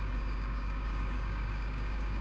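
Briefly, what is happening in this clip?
Diesel engine and road noise of a Chenglong heavy truck heard from inside its cab while driving.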